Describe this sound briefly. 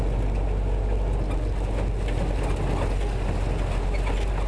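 Willys CJ-3B Jeep driving on a rough dirt trail: its four-cylinder engine running steadily under a heavy low rumble.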